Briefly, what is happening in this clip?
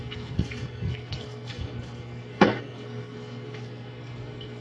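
Water running and splashing in a sink while live crabs are cleaned, with a steady hum underneath. Scattered sharp clicks and knocks of crab shells and the knife against the sink.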